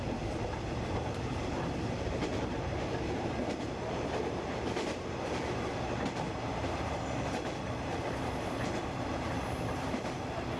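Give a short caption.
Diesel railcar's engine running while the train stands at a station.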